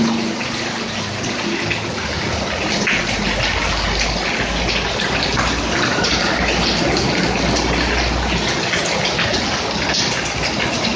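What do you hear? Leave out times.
Steady rain falling.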